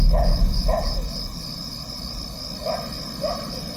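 Insects chirping in a steady high pulse about three times a second, with a few short lower chirps. A low rumble fades out during the first second or so.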